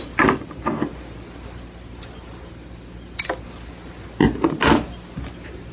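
A few short clicks and knocks from plastic drinking straws and a plastic bottle cap being handled, the loudest about four and a half seconds in.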